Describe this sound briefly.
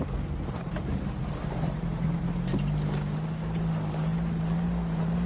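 Off-road vehicle's engine running at low speed.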